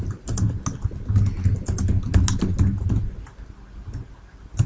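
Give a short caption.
Typing on a computer keyboard: runs of quick keystrokes with short pauses between them, as Forth commands are entered.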